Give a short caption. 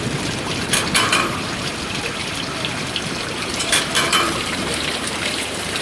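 Water trickling and splashing steadily in a water-clock sculpture.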